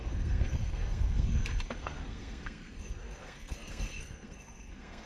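Mountain bike rolling fast down a dirt singletrack, heard from a camera on the rider: a low rumble of tyres and air over the microphone, with scattered clicks and rattles from the bike. The rumble eases about one and a half seconds in.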